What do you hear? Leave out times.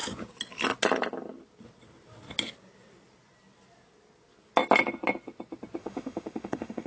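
Screwdriver prying and tapping at the plastic housing of an air conditioner motor: scattered sharp clicks and knocks of metal on hard plastic.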